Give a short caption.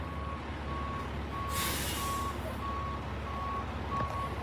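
Fire apparatus backup alarms beeping as heavy diesel fire trucks reverse, over the low rumble of their idling engines.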